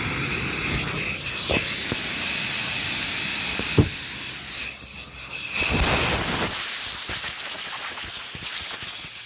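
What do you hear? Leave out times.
Vacuum cleaner running, a loud rushing hiss of suction with rattles and a few sharp knocks as the nozzle works over the car's interior.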